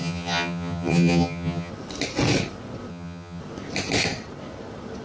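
Green chili peppers being cut with a blade on a glass cutting board: a few short, sharp cuts and clicks at uneven intervals.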